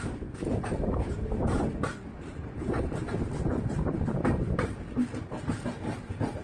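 Indian Railways passenger train running, heard at an open coach doorway: a steady low rumble of wheels on rails with irregular clattering knocks and rattles from the coach.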